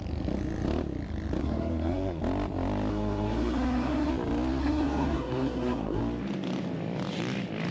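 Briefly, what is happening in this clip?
Yamaha Raptor 700R quad's single-cylinder four-stroke engine, fitted with an aftermarket Monster exhaust, revving up and down over and over as it is ridden through sand.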